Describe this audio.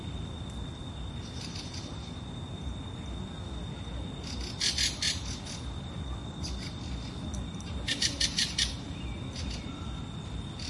Moscow garden ambience
Lilac garden in Sokolniki Park in Moscow. people walk, bicycles pass, birds communicate, lilac blooms. May 2015.
ZOOM H2n